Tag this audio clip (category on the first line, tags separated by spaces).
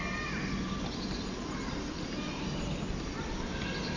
Soundscapes > Nature
nature sound-installation raspberry-pi phenological-recording soundscape weather-data modified-soundscape Dendrophone